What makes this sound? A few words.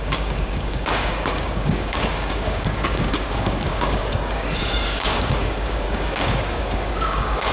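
badminton shuttlecock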